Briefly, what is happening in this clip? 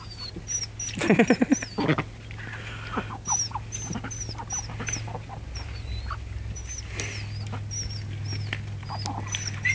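A Jack Russell terrier and a flock of white domestic ducks feeding together on scattered duck feed: faint pecking and eating clicks.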